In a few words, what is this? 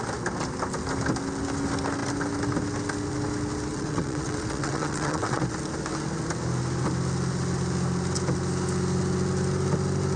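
truck engine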